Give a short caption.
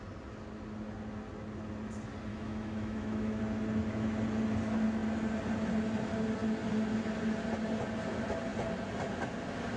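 Electric locomotive-hauled passenger train passing at close range.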